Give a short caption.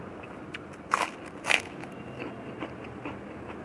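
Crunching bites into a crisp white cracker (kerupuk) and chewing it.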